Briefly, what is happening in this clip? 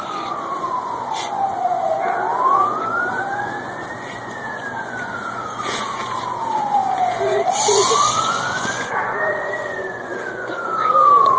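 Emergency vehicle siren sounding a slow wail.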